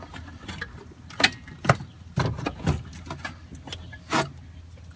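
Clunks and scrapes of the Tesla Model S's original 12-volt battery being twisted and worked out of its cramped compartment, its hard case knocking against the surrounding trim and brackets: about five separate knocks over a faint low hum.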